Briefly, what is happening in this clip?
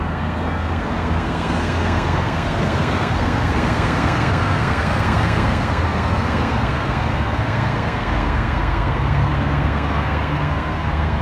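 Steady low rumble of outdoor background noise, like road traffic.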